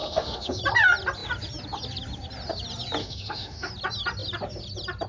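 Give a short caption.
A brood of week-old chicks peeping continuously in a high, busy chatter.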